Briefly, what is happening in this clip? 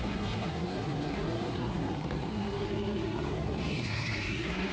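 Rental go-kart engine running under load on track, heard from on board.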